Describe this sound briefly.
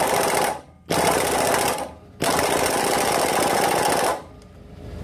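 Impact wrench (rattle gun) hammering in four bursts.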